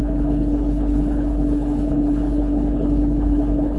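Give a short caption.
Steady low hum holding one constant pitch, with faint background hiss.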